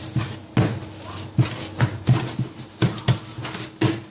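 Hands pressing and rolling a soft yeast dough for hamburger buns against an oiled countertop, giving an uneven series of about ten soft thumps, the loudest a little under a second in.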